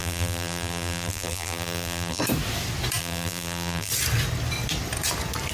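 Raw chicken pieces handled in a stainless steel mesh colander and tipped into a pot of soup: scattered clicks and knocks of metal, with a louder knock about two and a half seconds in and a short rush of noise about four seconds in.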